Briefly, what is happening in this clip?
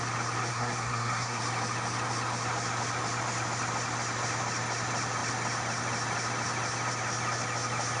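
Diaper-making production line running steadily: a continuous low machine hum with a dense, fast mechanical rattle and a few steady whining tones above it.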